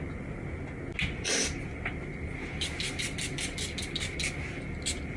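Small light clicks and taps of makeup items being handled, with one short hissing puff about one and a half seconds in.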